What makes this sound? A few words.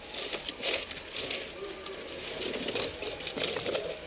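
broken glass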